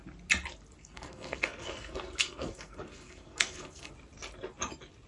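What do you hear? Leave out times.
Close-up wet eating sounds of rice and curry eaten by hand: squishing, chewing and lip smacks.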